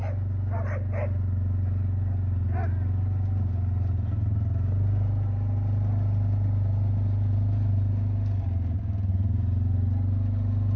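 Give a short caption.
Farm motorbike engine running steadily while being ridden along a farm track.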